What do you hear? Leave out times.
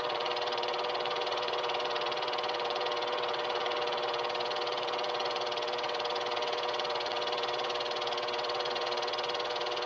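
Film projector running: a steady mechanical whir with a hum of several steady tones over hiss, unchanging throughout.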